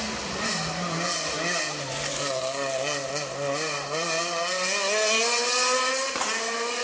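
Rally car engine taken through a bend at full effort, its revs wavering up and down with throttle and gear changes for the first few seconds, then rising steadily as the car accelerates away. A sharp crack cuts in once, a little past six seconds.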